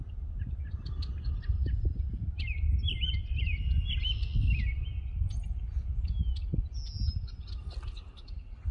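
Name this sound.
birds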